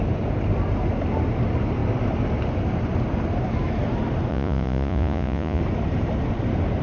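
Boat engine running steadily, with wind noise on the microphone.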